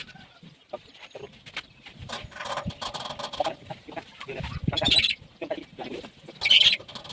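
Chickens clucking and squawking, loudest in two short calls about four and a half and six and a half seconds in, over light clicks and knocks.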